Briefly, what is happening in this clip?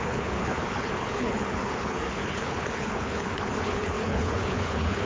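Steady buzzing of a honeybee colony in an open hive, with a few faint clicks of a metal hive tool prying a frame loose between the top bars.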